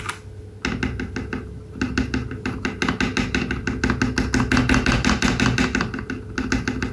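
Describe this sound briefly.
Rapid, repeated key presses on a Matthew Tech MK80 mechanical keyboard with Gateron Milky Yellow switches and a brass plate, mainly on the spacebar.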